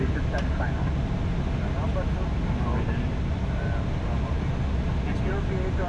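Airliner flight deck on approach with the landing gear down: a loud, steady low rumble of airflow and engines, with faint voices underneath.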